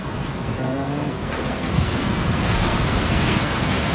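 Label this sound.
ocean surf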